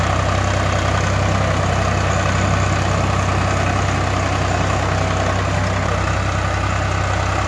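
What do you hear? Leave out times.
Tractor-type engine idling steadily with a regular low pulse, an engine sound that the string-pulled toy tractor cannot make itself.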